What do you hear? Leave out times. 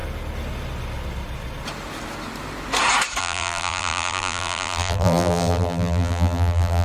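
Supercar engines started and revved one after another, with cuts between clips.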